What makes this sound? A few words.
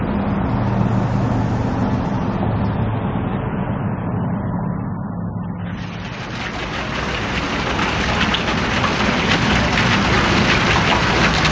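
crackling noise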